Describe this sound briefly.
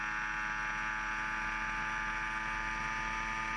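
Sport motorcycle engine under hard acceleration through the gears.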